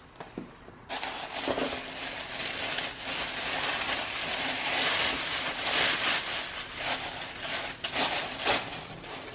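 Tissue paper rustling and crinkling loudly as it is pulled and crumpled out of a cardboard gift box. It starts about half a second in, is a dense run of quick crackles, and dies down near the end.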